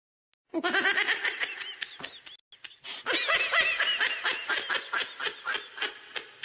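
Laugh-like sound: quick runs of short, high, pitched 'ha-ha' notes, about five a second, in two bursts with a brief break about two and a half seconds in.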